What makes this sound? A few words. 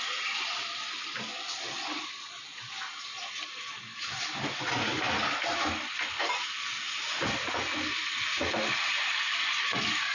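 frying chicken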